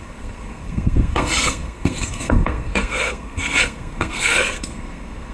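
A metal cleaver blade scraping chopped dried shrimp into a ceramic bowl: about five short scrapes, some starting with a sharp click of metal against the bowl.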